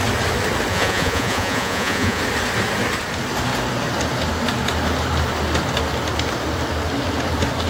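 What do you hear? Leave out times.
OO gauge model train running along the layout's track: a steady motor hum with wheel noise on the rails.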